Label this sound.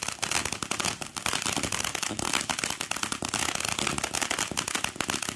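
firework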